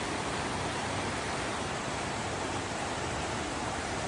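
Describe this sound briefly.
Fast floodwater rushing down a swollen river channel, a steady, loud rush of water.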